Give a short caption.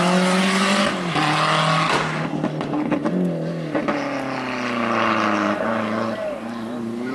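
Fiat Uno Turbo's turbocharged four-cylinder engine revving hard through a slalom.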